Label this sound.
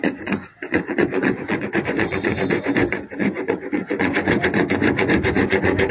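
file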